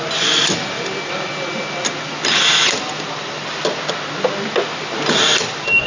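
Handheld assembly-line power tool running in three short bursts, with sharp clicks and knocks of tool and parts between them, over steady factory background noise.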